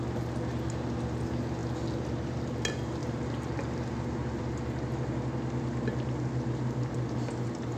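Eggplant slices sizzling as they fry in bubbling hot oil in a pan, with a steady low hum underneath. One sharp metallic clink about three seconds in.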